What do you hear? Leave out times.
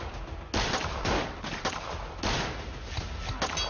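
A shout.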